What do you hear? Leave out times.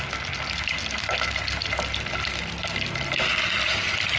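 Chicken drumsticks frying in a little oil in a nonstick pan: a steady crackling sizzle that grows louder as more pieces are added.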